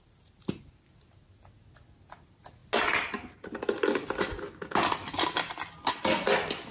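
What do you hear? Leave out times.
Crinkling, crackling handling noise of slime-making materials under the hands, in three bursts.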